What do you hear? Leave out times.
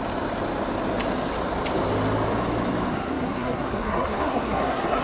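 Road traffic noise on a main road, with vehicle engines running.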